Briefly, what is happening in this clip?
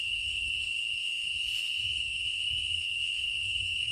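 Night insects trilling in one steady, unbroken high-pitched drone, over a low rumble on the microphone.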